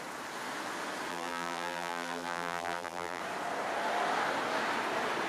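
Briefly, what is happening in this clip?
Steady rumble of road traffic, growing louder as vehicles pass.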